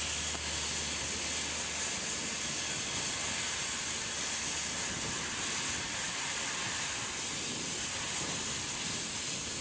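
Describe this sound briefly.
Eurocopter EC135 helicopter running on the ground with its rotor turning: a steady turbine whine over rotor and engine noise.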